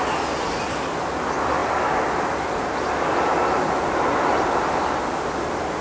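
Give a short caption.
Distant, steady rumble of a long container freight train hauled by an EF210 electric locomotive.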